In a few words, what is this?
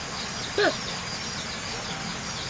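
chirping animal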